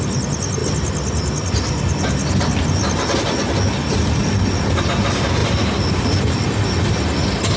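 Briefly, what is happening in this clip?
A moving passenger train's wheels running on the rails, a steady rumble with a rushing noise over it, heard from the coach doorway.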